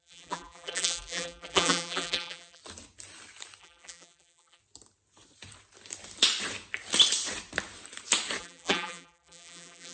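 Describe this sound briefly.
Hands squeezing, kneading and stretching a large mass of glossy slime mixed with clay, giving dense runs of sticky pops and clicks.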